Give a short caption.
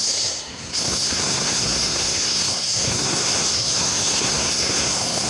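Corded electric demolition hammer with a wide chisel blade chipping up floor tile: a loud, steady hammering clatter with a high ringing tone.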